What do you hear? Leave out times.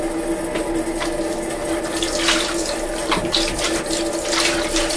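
Water running from a shower hose into a plastic basin, with irregular splashing and sloshing as hands scrub a wet dog in the water. A steady hum sounds throughout.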